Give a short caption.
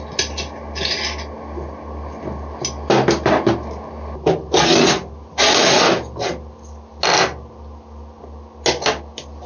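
Scattered clicks, taps and scrapes of steel parts handled on a metal workbench.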